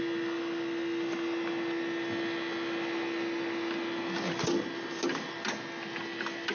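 A steady electrical hum from a forklift with its key switched on but failing to start. Sharp clicks from the key switch and controls come about four and a half seconds in, the loudest first, then several lighter ones.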